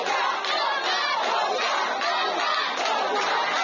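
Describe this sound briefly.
A large street crowd shouting at once, many voices overlapping in a loud, unbroken din.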